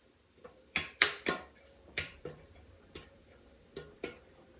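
Greased metal cake pan being tapped and turned to coat its sides with flour: a run of light, irregular taps on the pan, some with a faint metallic ring.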